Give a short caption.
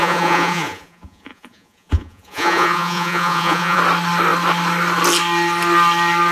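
Hand-held immersion (stick) blender running steadily, emulsifying eggs, mustard and sunflower oil into mayonnaise.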